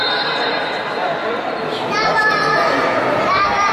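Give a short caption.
Futsal ball being kicked and thudding on the hard sports-hall floor amid players' and spectators' shouts, all echoing in the large hall.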